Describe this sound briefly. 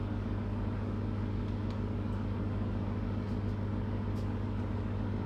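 Steady low electrical hum of a running kitchen appliance, even throughout, with a few faint light clicks.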